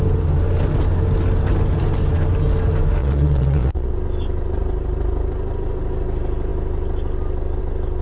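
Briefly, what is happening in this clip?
Off-road 4x4's engine running while driving over a rough forest track, with rattling from the vehicle.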